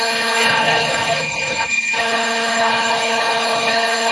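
Xhorse Dolphin automatic key cutting machine running midway through milling a key blade: a steady motor whine with a regular pulsing underneath. About a second in a rougher, grinding-like noise rises, and the whine briefly cuts out near two seconds in before picking up again.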